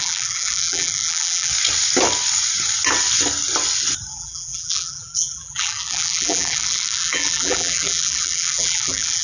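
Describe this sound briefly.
A few light taps of a wooden spatula on an empty aluminium kadai.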